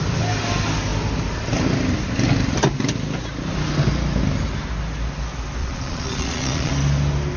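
Car engine at a warm idle, about 650 to 700 rpm, heard from inside the cabin as a steady low rumble, with a sharp click about two and a half seconds in.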